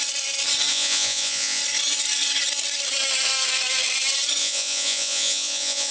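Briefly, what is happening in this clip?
Ryobi oscillating multi-tool running steadily with a high whine, its blade scraping old concrete off stone flagstones and out of the joints between them.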